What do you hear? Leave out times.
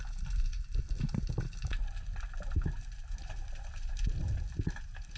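Underwater sound heard through a camera housing.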